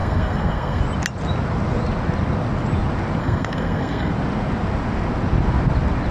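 Steady rushing outdoor background noise, with a sharp click about a second in and a fainter one about three seconds in.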